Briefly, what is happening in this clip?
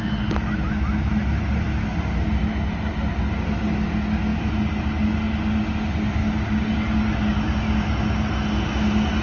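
Freight train passing with its diesel locomotives, a steady low engine drone over the heavy rumble of the train rolling on the rails.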